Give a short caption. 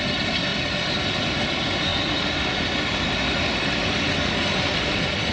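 A railway locomotive running with a steady, many-toned drone that slowly grows a little louder.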